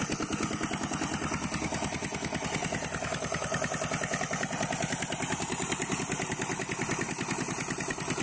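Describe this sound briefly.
Power tiller's single-cylinder diesel engine running under load with rapid, even firing beats.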